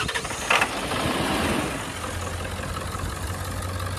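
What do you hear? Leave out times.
Ford F-350 pickup's engine starting.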